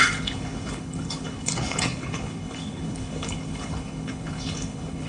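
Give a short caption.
Spoon and fork clinking against china plates during a meal.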